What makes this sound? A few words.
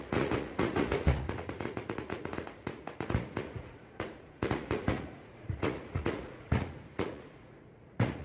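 fireworks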